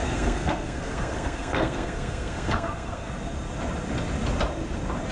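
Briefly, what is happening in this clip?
Steam locomotive No. 8478 hissing loudly with steam.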